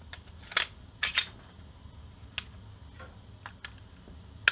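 Sharp irregular clicks and clacks of a Glock 17 pistol being handled and reassembled, its slide and frame knocking and snapping together, about nine in all, the loudest a double click about a second and a quarter in and another near the end.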